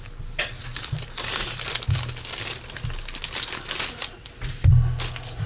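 Clear plastic bag crinkling and rustling in the hands as a wax pack of baseball cards is slid out of it, with a dull thump about four and a half seconds in.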